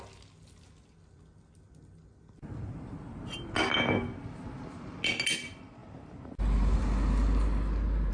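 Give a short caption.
A hot copper ingot quenched in a pan of ice water.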